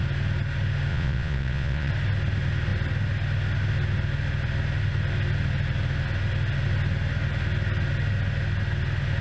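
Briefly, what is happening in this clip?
Tractor engine running steadily while pulling an air-blast orchard sprayer, its fan blowing out spray mist: a constant low engine drone under a steady rush of air.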